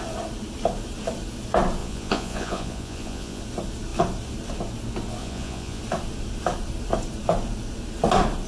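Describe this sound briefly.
Wooden spatula stirring and tossing fried rice in a frying pan over a faint steady sizzle. Short irregular scrapes and knocks of the spatula against the pan come throughout.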